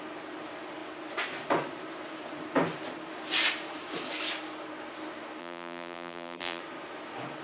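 A 1963 Chevy C10 steel door being flipped over on a padded bench: a few knocks and clunks of the door's sheet metal, the loudest about two and a half seconds in, and a short scrape, over a steady low hum in the shop.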